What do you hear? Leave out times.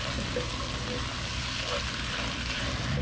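Chicken pieces frying in a hot pan on high heat.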